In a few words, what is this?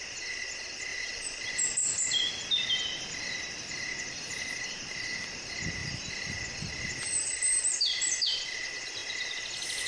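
insect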